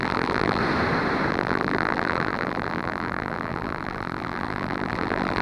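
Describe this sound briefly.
Ocean surf breaking and washing up a sandy beach.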